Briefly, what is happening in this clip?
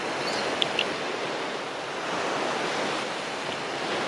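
Sea surf washing steadily on the shore.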